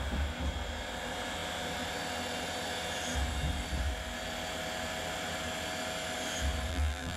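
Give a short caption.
Haas VF-2 vertical machining center's spindle whining steadily as an end mill cuts an aluminum part under flood coolant.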